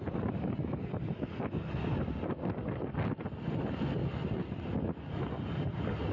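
Gusty wind buffeting the phone's microphone over the steady rumble of a moving car and nearby motorbike traffic.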